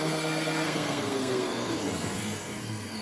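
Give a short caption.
Small DC motor whining as it drives a belt-coupled 3D-printed ABS clutch with a rubber friction plate under load.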